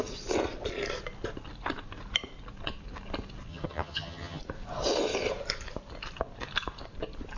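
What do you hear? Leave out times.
Close-miked eating through a lapel microphone: noodles slurped from a bowl of soup and chewed, with many small wet mouth clicks and a few longer noisy slurps.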